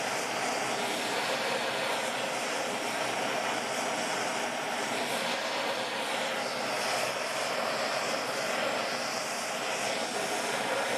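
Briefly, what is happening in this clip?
Hand-held propane torch burning with a steady, unbroken rushing hiss as its flame heats an aluminium T joint to melt the brazing rod into it.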